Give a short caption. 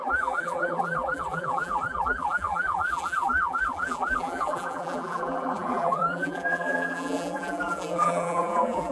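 Police car siren cycling through its tones: a long wail falling away.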